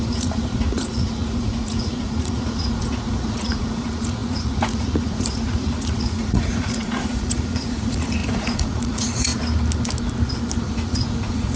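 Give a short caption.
Argentine tegu eating banana: faint, scattered wet clicks and smacks of its jaws.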